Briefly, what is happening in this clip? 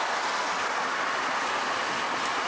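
Steady tyre and road noise heard inside a car cruising at freeway speed on a concrete highway.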